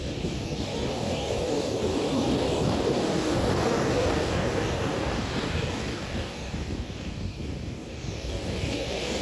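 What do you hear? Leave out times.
Ocean surf breaking on a beach.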